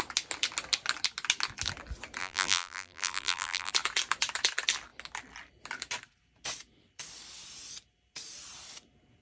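Aerosol spray can of gun finish being shaken, its mixing ball rattling fast for about five seconds, then two short hissing bursts of spray about a second each near the end as a light coat goes on.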